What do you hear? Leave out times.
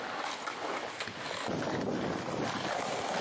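Skateboard on asphalt and a cinder-block ledge.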